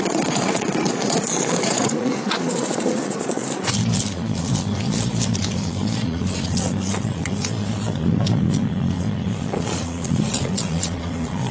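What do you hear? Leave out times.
A metal scraper scraping shattered glass and adhesive off the metal back housing of an iPhone 12 Pro, with many small clicks and ticks over a steady low hum.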